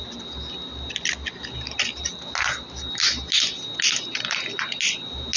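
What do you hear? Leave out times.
Thin plastic packaging crinkling and tearing in the hands as a Kinder Joy egg and its toy's small plastic bag are opened.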